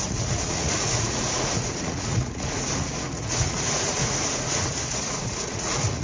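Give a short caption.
Heavy rain pounding on a car's windshield and roof, heard from inside the car, a dense steady hiss with brief dips.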